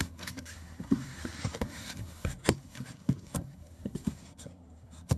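Handling noise: a string of irregular light clicks and knocks as a phone camera is moved about and hands bump plastic parts behind a car headlight, over a steady low hum.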